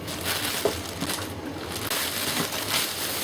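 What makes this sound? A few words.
plastic bag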